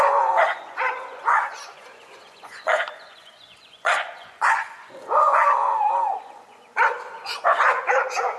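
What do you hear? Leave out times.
Several dogs barking in quick runs with short pauses between.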